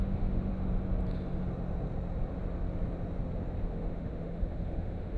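Honda CBR150R's single-cylinder four-stroke engine running at a steady cruise, its pitch sagging slightly as the bike eases off, over a rush of wind and road noise.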